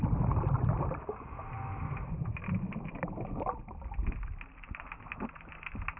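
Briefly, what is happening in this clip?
Scuba diver breathing through a regulator underwater.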